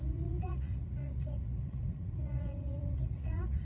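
Steady low rumble of a car, heard from inside the cabin, with a voice faintly making a couple of short held sounds over it.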